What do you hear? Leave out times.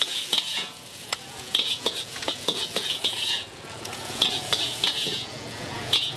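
Fried noodles sizzling in a charcoal-fired wok while a metal spatula stirs and tosses them, scraping and clacking against the pan in quick irregular strokes.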